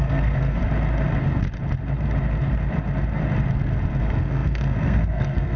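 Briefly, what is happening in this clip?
Jet boat running at speed down a shallow river: the engine holds a steady note under the rush of water and jet wash.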